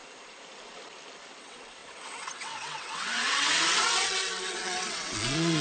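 Small folding quadcopter drone's propellers spinning up about two seconds in, the whine rising steeply in pitch as it lifts off, then running loud while hovering, the pitch shifting up and down. A stream runs quietly beneath.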